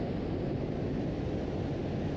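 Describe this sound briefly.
Steady, loud rush of a mountain river in flood, brown water tumbling over rocks in rapids.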